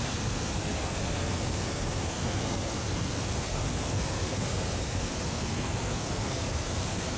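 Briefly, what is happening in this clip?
Steady, unchanging roar of a large waterfall: a constant rush of falling water, even from low to high pitches, dubbed in as a waterfall recording in place of the original sound.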